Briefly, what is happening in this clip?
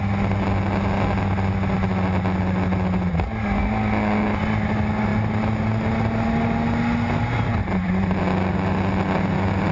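Suzuki RG500 square-four two-stroke racing engine running hard at high revs, heard onboard over wind rush. Its note breaks briefly several times as the rider changes gear.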